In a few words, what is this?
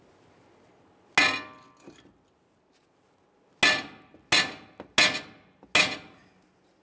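hammer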